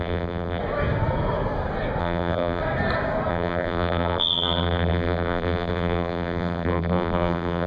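Spectators chattering in a gymnasium, and about halfway through one short blast of a referee's whistle, starting the wrestling from the referee's position.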